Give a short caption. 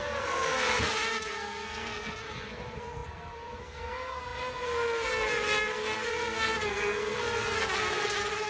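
Racing motorcycles at high revs, passing one after another, the engine pitch rising and falling as they go by.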